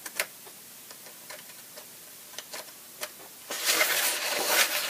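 Small scattered clicks and taps, then about a second and a half of scratchy cutting noise near the end as a dried tissue repair on a book page is trimmed.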